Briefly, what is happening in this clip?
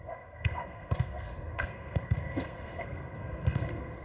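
Beach volleyball in play: a few sharp slaps of hands striking the ball at uneven intervals.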